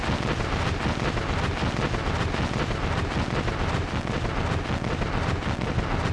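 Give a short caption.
Surface noise of a 1945 instantaneous lacquer (acetate) home-recorded disc playing on a turntable.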